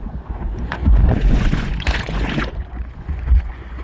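Whitewater from broken surf rushing and sloshing around a camera at the water's surface, with a louder rush of foam from about a second in, lasting a second and a half. A few low thumps come through underneath.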